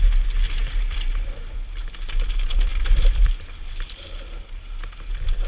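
Wind buffeting a helmet-mounted camera's microphone during a fast mountain-bike descent, with the tyres rolling over loose dry dirt and the bike rattling in many small clicks. The rumble eases off about halfway through and builds again near the end.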